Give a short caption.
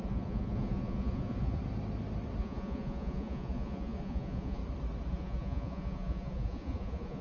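Cabin noise of a Solaris Urbino III city bus under way: a steady low engine and road rumble with a faint whine that drifts up and down with speed.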